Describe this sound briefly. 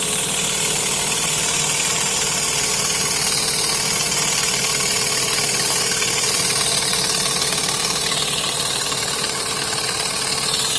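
Pressure washer engine running steadily, with the hiss of high-pressure water jets from a Sprinjet rotary surface cleaner spinning over wet concrete.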